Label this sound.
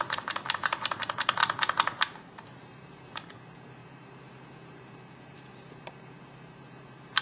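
powder trickler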